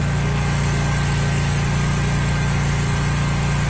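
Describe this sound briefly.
Scag Cheetah zero-turn mower's engine running steadily at high throttle.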